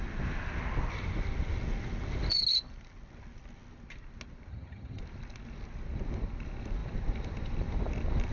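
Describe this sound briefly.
Wind rushing over the microphone of a camera riding on a road bike in a group of cyclists, a steady low rumble.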